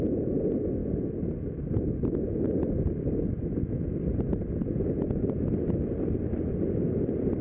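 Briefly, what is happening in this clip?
Wind buffeting the microphone of a moving motorcycle, a steady low rumble with the bike's running noise beneath it.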